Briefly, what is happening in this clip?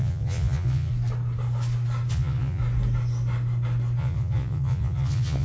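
Rottweilers panting, with short irregular clicks and scrapes as one gnaws a toy, over a steady low hum.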